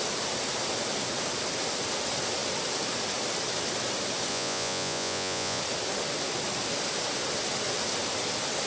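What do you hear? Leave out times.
Small waterfall pouring over a rock ledge into a pool: a steady, even splashing rush of water.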